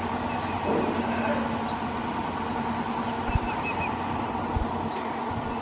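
Penang Hill funicular train running on its track, a steady mechanical hum, with a couple of low thumps in the second half.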